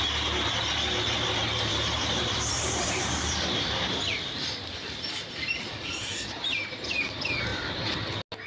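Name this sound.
engine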